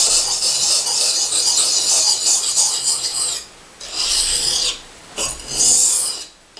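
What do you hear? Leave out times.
Steel chef's knife blade scraping across an oiled sharpening stone.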